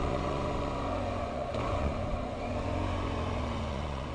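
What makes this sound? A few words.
motorcycle engine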